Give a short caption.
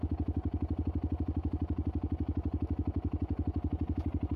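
Honda CRF trail motorcycle engine idling steadily, heard from on the bike.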